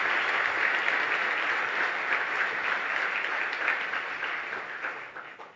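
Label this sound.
applause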